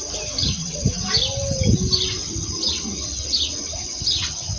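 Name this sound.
bird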